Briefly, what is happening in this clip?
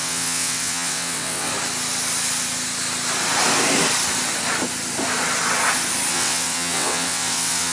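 Pressure washer jet spraying water against the rusty steel body panels of a car, blasting off dirt and rust. It is a steady, loud hiss that shifts a little as the wand moves over the panels, with a steady low hum underneath.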